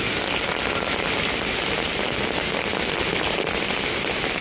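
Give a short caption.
Steady rain falling, an even hiss with many individual drops ticking on a surface.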